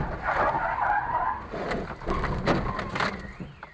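A car crash heard through a dashcam: a loud bang at the start, then a skidding, scraping noise for about a second, and several sharp knocks. Near the end a high tone begins to rise and fall over and over.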